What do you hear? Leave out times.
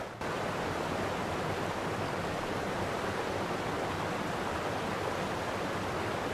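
Steady rushing noise of wind and water on the deck of a ship under way at sea.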